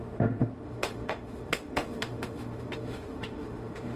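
Hands slapping and patting tortilla dough: one heavier thump about half a second in, then a quick run of sharp slaps that grow fainter and die away.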